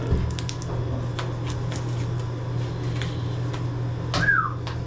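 Steady low hum of a walk-in cooler's refrigeration unit, with scattered light clicks and knocks of a knife and hands working a hind leg off a hanging, skinned axis deer carcass. A short falling squeak about four and a half seconds in.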